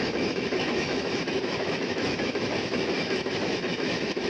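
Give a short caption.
Empty iron-ore wagons of a long freight train rolling past close by at speed: a steady, loud rolling noise of steel wheels on rail that holds unbroken throughout.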